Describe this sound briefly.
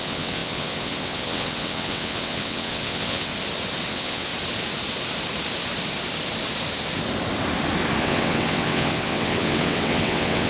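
A small woodland waterfall cascading over boulders: a steady, loud rush of falling water, its tone shifting a few times.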